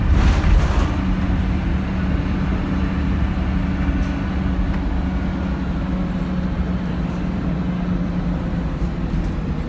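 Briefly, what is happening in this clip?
Cabin sound of a MAN 14.240 Alexander Dennis Enviro200 single-deck bus under way: its six-cylinder diesel engine hums steadily under the road rumble.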